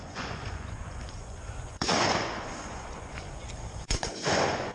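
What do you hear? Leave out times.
Shotguns firing at game birds: about fifteen shots spaced irregularly, some sharp and loud, others fainter, several coming in quick pairs, each trailing off in a rolling echo.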